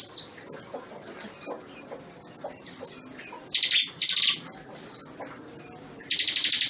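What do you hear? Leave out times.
Ciblek gunung, a prinia, singing.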